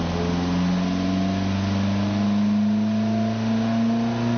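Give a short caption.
Volvo B20 four-cylinder engine with twin Weber 45 carburettors and a freer 2-inch sport exhaust, running on a chassis dyno for a power run.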